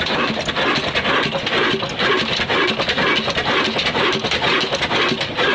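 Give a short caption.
Old Ruston Hornsby 22 HP diesel oil engine running steadily, with a rapid, even clatter of knocks from its working parts.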